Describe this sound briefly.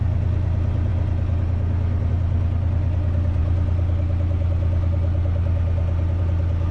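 UTB U445 DT 4x4 tractor's four-cylinder diesel engine running under way, heard from inside the cab.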